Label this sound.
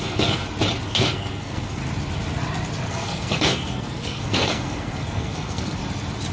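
cooking utensils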